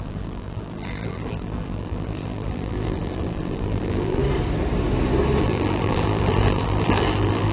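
Hiroshima Electric Railway tram car 707 rolling slowly around the curves of a track junction, its steel wheels rumbling and clattering over the points and crossings. From about halfway a wavering wheel squeal comes in from the wheels grinding on the curved rail, and the sound grows louder as the tram turns past.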